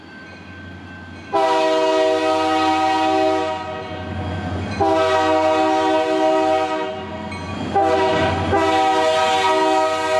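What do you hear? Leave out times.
Freight locomotive's multi-chime air horn sounding for a grade crossing: three blasts, the last one long.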